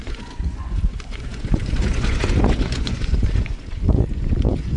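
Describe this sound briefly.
Mountain bike clattering over rough singletrack, with many irregular knocks and rattles from the bike, and a steady low rumble of wind on the microphone.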